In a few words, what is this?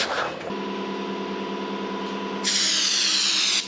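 spray gun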